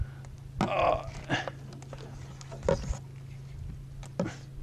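Handling noise as a fish finder's transducer and cable are pulled in over a boat's side: a few sharp knocks, the loudest about three seconds in, and a short grunt-like vocal noise about a second in, over a steady low hum.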